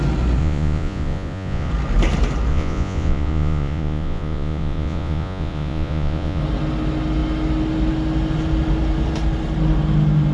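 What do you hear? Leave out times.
MAN 18.240 bus's six-cylinder diesel engine running under way, heard from inside the saloon.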